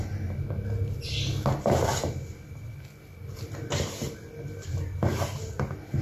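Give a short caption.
Donut dough being stirred by hand in a mixing bowl with a spatula: irregular soft scraping and rubbing.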